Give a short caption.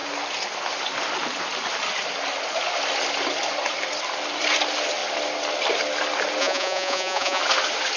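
Lagoon water gently lapping and trickling beneath an overwater wooden walkway, under a faint steady hum. A few short knocks of footfalls sound on the boards.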